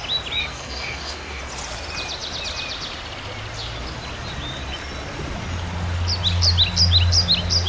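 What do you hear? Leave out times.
Birds chirping in quick runs of short, high, falling notes, over faint outdoor background noise.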